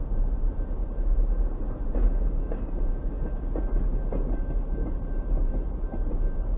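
Freight train of container cars rolling slowly past: a steady rumble of wheels on rail with scattered clicks and knocks.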